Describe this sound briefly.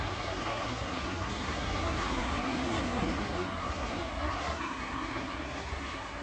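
A passing train's low rumble.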